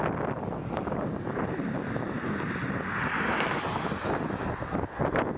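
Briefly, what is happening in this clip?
Boeing P-8 Poseidon's twin CFM56 turbofans running through the landing.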